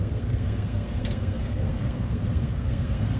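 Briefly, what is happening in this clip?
Kawasaki VN2000's big V-twin engine running under way with a steady low note.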